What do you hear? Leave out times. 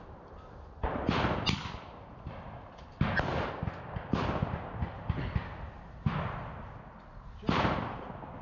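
Irregular blank gunfire: about fifteen single shots from rifles fired with blanks, some much louder than others, each crack trailing off in a long echo.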